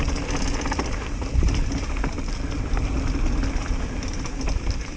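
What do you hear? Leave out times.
Commencal Meta Cromoly steel hardtail mountain bike descending a dirt trail: a continuous rumble of tyres rolling over packed dirt and dry leaves, with the bike rattling over bumps.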